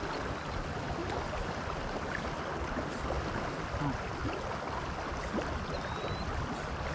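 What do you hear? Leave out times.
Steady wind and small waves lapping at the water's edge.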